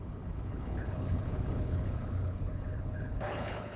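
Collection truck's engine running, heard from inside the cab as a steady low rumble. Near the end it gives way abruptly to a hissier background sound.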